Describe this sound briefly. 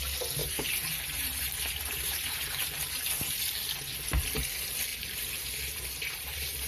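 Kitchen tap running, its stream splashing through a plastic colander of jackfruit pieces into a stainless steel sink as the fruit is rinsed.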